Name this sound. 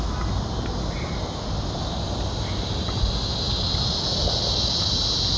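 insects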